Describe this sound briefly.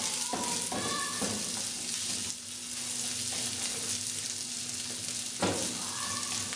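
Minced beef sizzling as it fries in oil on a tawa, stirred and scraped around the pan with a wooden spatula in many short strokes.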